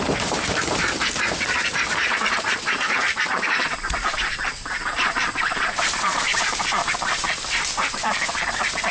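A flock of young ducks quacking, many short overlapping calls in a constant busy chatter.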